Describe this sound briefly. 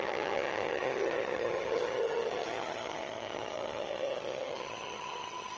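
An R143 L subway train pulling into the station.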